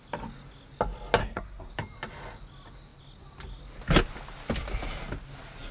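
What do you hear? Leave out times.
Noodles boiling in a mess tin on a small gas canister stove: the burner's hiss and the bubbling run steadily.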